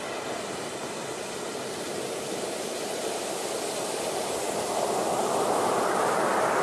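Ocean surf: waves breaking and washing in, a steady rush of noise that swells to its loudest about five and a half to six and a half seconds in as a wave crashes, then eases.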